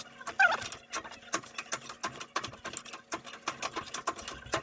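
Ratchet wrench being worked back and forth on a socket over a part held in a bench vise, clicking in an uneven run of about five clicks a second.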